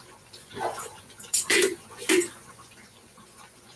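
Plastic kitchen container and its lid handled: a soft rustle about a second in, then a quick cluster of sharp clicks and knocks near the middle and one more knock just after.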